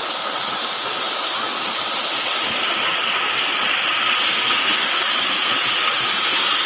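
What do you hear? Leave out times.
Water rushing and splashing over rocks in a small stream cascade, a steady rush without pause.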